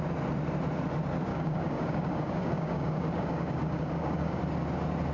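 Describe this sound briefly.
Airliner cabin noise in flight: a steady low drone of engines and airflow with an even rushing hiss.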